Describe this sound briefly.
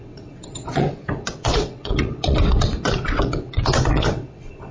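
Typing on a computer keyboard.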